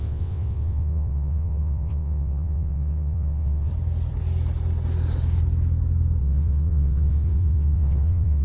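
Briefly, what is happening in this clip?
2019 Corvette Z06's supercharged 6.2-litre LT4 V8 idling in park, heard from inside the cabin.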